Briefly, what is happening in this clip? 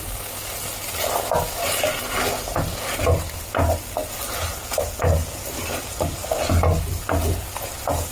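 Mushrooms and garlic sizzling in a pan being deglazed with cognac.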